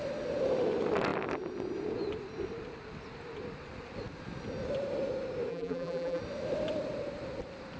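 Wind rushing over a camera mounted on a hang glider's wing in flight, a steady drone that wavers up and down in pitch, with a louder gust about a second in.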